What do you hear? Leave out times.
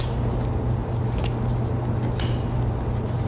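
Oracle cards drawn one at a time from a deck and laid on a cloth-covered table.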